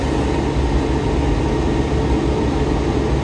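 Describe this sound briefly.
Diesel bus engine idling while stopped, heard from inside the passenger cabin as a steady low hum.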